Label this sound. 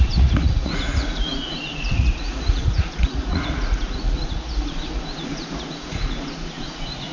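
songbird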